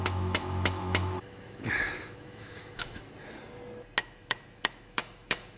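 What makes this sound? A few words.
mallet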